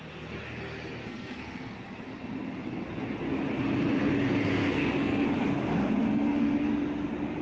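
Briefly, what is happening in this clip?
Zhongtong LCK6117H coach bus driving past close by.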